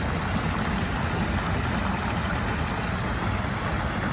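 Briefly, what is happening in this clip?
Steady noise of a shallow creek's running water, with an even low rumble under it.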